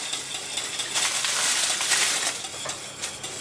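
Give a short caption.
Aluminium foil and paper wrapper of a dark chocolate bar crinkling as squares are snapped off and dropped into milk.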